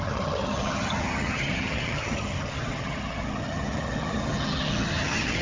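Road vehicles driving past close by: a van about half a second in and a car about four and a half seconds in, each passing as a swell of engine and tyre noise over a low engine hum.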